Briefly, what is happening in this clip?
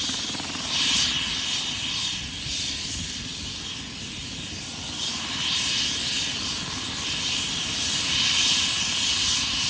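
Medevac helicopter running on the ground.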